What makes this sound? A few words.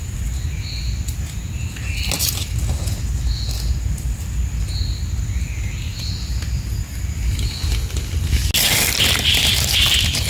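dry leaves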